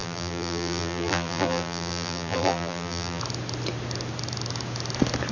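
A steady low electrical hum under faint hiss, with a few soft faint clicks.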